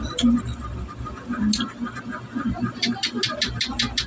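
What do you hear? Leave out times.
Close-up mouth sounds of sucking the white cottony pulp off a santol seed: a few single clicks.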